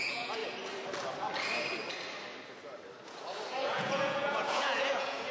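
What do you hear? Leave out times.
A squash ball being struck and hitting the court walls during a rally: a string of sharp knocks that echo in a large hall.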